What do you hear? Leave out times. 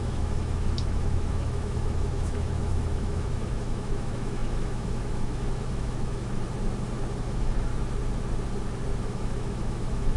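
Steady low rumble with a faint hiss.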